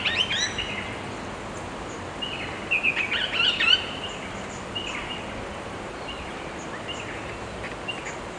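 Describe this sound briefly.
Swift parrots calling in a eucalyptus canopy.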